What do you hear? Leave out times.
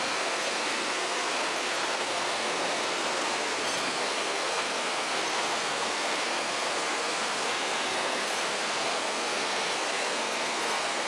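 Waterfall pouring.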